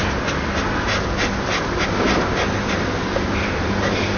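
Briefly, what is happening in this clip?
Felt-tip marker scratching and rubbing on a white plastic mask in quick, repeated strokes as the lips are coloured in, over a steady low hum.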